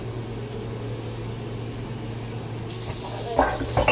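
Kitchen tap running into the sink, turning louder and hissier about three seconds in, then two sharp clanks of kitchenware, the loudest sounds, near the end.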